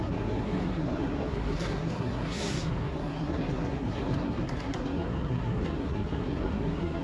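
The motor cruiser's inboard engines idling after start-up, a steady low drone heard from inside the wheelhouse.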